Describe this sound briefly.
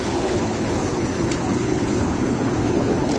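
Steady low rumble of motor vehicles on a street, with no sudden events.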